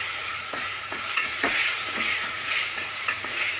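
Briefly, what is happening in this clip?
Chicken pieces sizzling in oil in an aluminium pot while a wooden spatula stirs and scrapes through them.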